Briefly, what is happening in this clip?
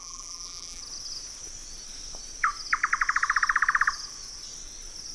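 Night insect chorus of crickets: a steady high trill with rhythmic chirping.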